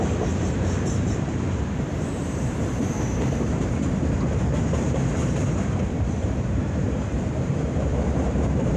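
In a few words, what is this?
freight train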